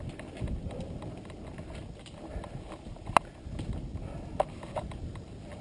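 Mountain bike rolling over a dirt singletrack trail, heard from a helmet-mounted camera: a steady low rumble of tyres and rattle, broken by a few sharp clacks. The loudest clack comes about three seconds in, and two more come near the end.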